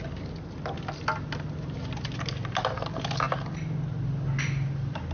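Light clicks and clatter of the engine wiring harness's plastic connectors, clips and wires knocking against the engine bay as the harness is pulled out, over a faint steady low hum.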